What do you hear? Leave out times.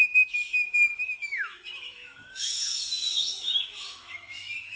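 Birdsong.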